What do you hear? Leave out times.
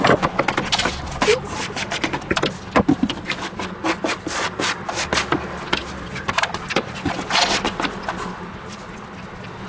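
Hands working pizza dough on a wooden cutting board, with a plastic dough scraper scraping semolina across the board.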